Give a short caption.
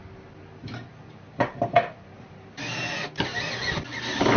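A few scattered clicks and knocks of parts being handled.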